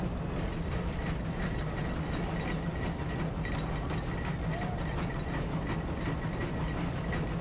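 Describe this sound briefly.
Case 150 steam traction engine working under load pulling a gang plow: a steady run of exhaust chuffs over a hiss of steam.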